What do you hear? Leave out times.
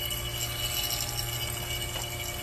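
Electric refrigeration vacuum pump running steadily with a motor hum and a hiss, pulling a vacuum on a small R290 refrigeration system.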